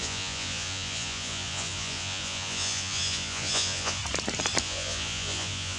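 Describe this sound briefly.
Steady rain falling on forest leaves, with scattered sharp drip and tap sounds.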